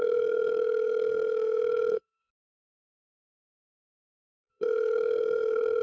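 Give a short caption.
Telephone ringing.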